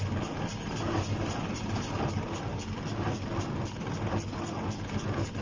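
Fendt 310 tractor's engine running steadily under load as it pulls a working John Deere 349 small square baler, heard from inside the cab. A fast, even ticking about four times a second runs over the engine hum. The baler is working properly.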